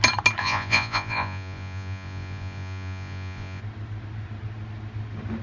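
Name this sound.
utensil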